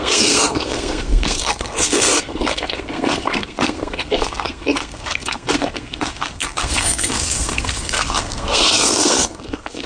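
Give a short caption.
Close-miked food sounds of wet, saucy noodles and kimchi: dense crackling and clicking with crunchy swells.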